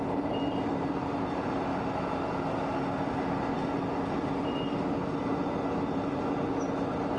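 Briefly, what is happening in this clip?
Interior of a 2002 Orion V transit bus under way.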